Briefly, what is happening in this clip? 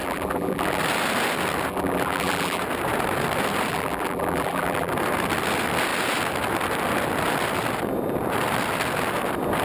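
Steady, loud rush of wind noise picked up by a GoPro riding on an X8 FPV flying wing in flight.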